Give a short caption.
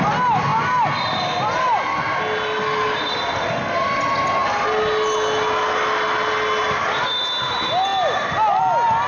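Basketball game on an indoor hardwood court: the ball bouncing and many short, quick sneaker squeaks, with a steady background of spectators' voices.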